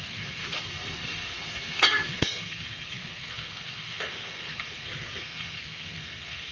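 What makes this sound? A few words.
frying food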